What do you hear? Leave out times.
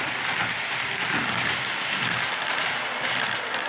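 Hornby LNER Azuma Class 800 model train running on the layout's track and coming closer.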